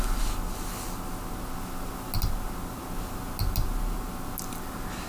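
A few faint computer mouse clicks, spaced a second or so apart, some as quick press-and-release pairs, over low room tone.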